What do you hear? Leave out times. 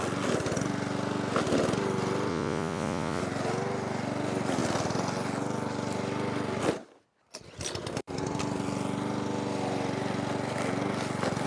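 The 132 cc four-stroke petrol engine of a Parkside PBM 132 B1 walk-behind lawnmower runs while cutting through tall, dense grass, its pitch wavering as the load bogs it down.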